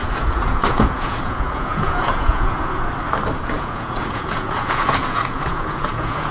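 Hands handling a cardboard trading-card box and its packs: scattered light clicks, taps and rustles over steady background noise.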